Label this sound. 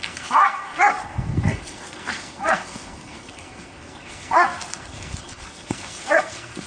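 dog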